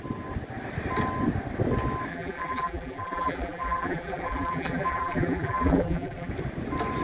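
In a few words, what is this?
backup alarm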